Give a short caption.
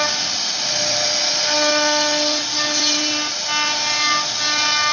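CNC router spindle running at high speed, its bit cutting a relief pattern into wood: a steady high whine over a loud cutting hiss.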